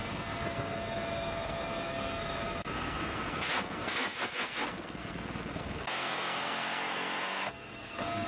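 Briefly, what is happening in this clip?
Door-mounted machine gun on a UH-1Y Venom helicopter firing long rapid bursts, over a steady whine and running noise from the helicopter. The sound changes abruptly several times.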